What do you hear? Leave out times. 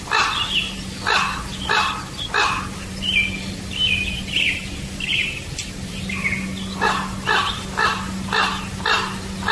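Spring woodland birdsong.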